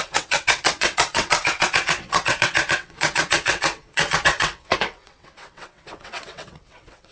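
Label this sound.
hammer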